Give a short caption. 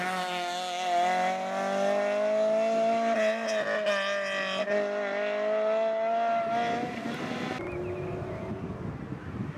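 Small rally-prepared hatchbacks driven hard through a cone slalom, engines revving high with pitch rising and falling through gear changes and lifts, and tyres squealing.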